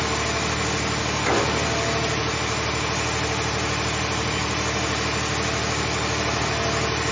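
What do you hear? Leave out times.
Hydraulic machinery of a scrap car shell baler and its grab loader running at a steady drone with a constant hum as the grab lifts a car shell into the press chamber.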